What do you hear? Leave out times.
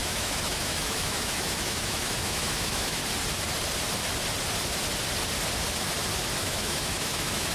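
Steady rushing of a mountain stream.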